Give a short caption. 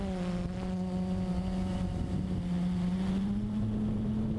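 Blade 350 QX quadcopter's brushless motors and propellers humming steadily, heard from the GoPro mounted on the drone.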